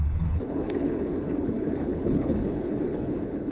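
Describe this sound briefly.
Road and engine noise inside a moving car: a steady hum.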